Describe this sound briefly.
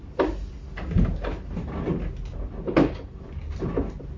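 Irregular clicks and light knocks from hands handling small parts or tools.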